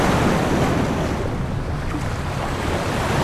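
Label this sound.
sea waves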